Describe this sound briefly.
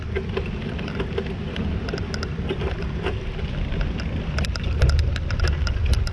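Bicycle riding down a dirt trail: tyres rolling over the ground with frequent sharp clicks and knocks as the bike rattles over bumps, and wind buffeting the microphone in a steady low rumble.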